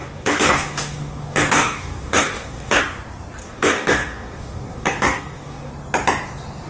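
Paper voting slips and a marker handled on a tabletop: about fifteen short, sharp taps and crinkles, irregular and sometimes in quick pairs, that stop shortly before the end. A faint steady hum lies under them.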